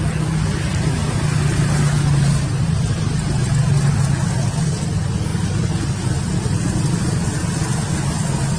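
A motor vehicle's engine running steadily: a continuous low hum under a broad rushing noise.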